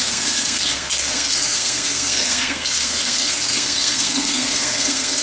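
Water running steadily from a bathroom tap and splashing as a section of hair is wetted under it, fading out at the very end.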